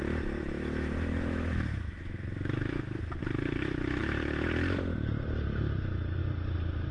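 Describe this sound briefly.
Crate late model race car's V8 engine running hard under racing throttle.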